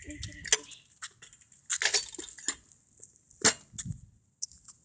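Handling noise: irregular light clicks and knocks, a few each second, with quiet between.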